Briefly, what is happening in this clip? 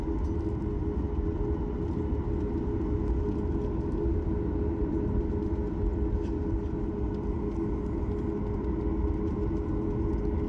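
Inside the cabin of a Boeing 737 MAX 8 taxiing: the steady hum of its CFM LEAP-1B engines at low taxi thrust over a constant low rumble.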